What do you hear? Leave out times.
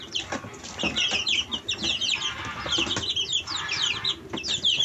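A brood of 20-day-old Silkie chicks peeping.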